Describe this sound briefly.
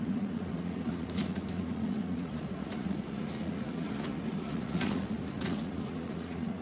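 Engine and drivetrain of an Alexander Dennis Enviro400 double-decker bus running under way, heard inside the upper deck, its note rising and falling as the bus speeds up and slows.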